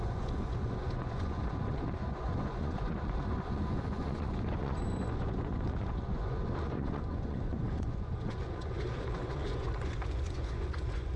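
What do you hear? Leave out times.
Wind buffeting the microphone of a camera on a moving bicycle: a steady, loud rush.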